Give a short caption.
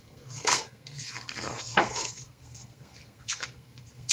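A hardcover picture book being opened and its paper pages flipped.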